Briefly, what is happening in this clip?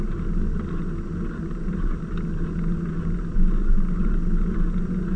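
Steady low rumble of wind buffeting the microphone and tyres rolling over a paved path while riding along without a pause.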